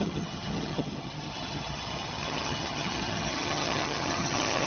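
Small saddle-tank steam locomotive working slowly along the platform, a steady hiss of steam growing gradually louder as it draws near.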